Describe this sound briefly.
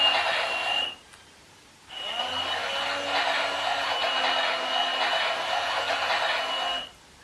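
Klein toy Miele Softtronic washing machine's small electric motor turning the drum, tumbling a small load of clothes: a steady whirring whine that rises briefly in pitch as each run starts.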